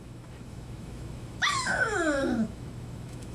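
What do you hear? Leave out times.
Three-and-a-half-week-old puppies yipping and whining.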